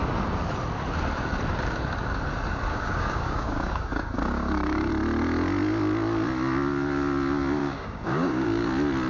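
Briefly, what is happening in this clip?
2021 Honda CRF450R's single-cylinder four-stroke motocross engine under hard riding, its revs climbing again and again through the gears and dropping off between pulls, with wind rush over the microphone.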